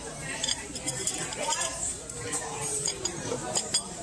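Restaurant dining-room chatter: overlapping voices in the background, with a few light clinks of cutlery and dishes.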